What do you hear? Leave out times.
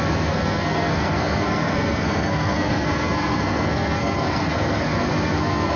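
Trenitalia D445 diesel locomotive idling steadily at close range, a constant engine drone, while passenger coaches roll slowly past on the adjacent track.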